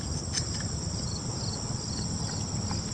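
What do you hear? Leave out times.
Steady, high-pitched chirping of insects, with a few faint sharp clicks of the metal wire tightener being handled.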